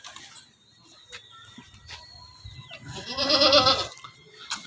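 A goat bleats once, about three seconds in: a single wavering call lasting about a second.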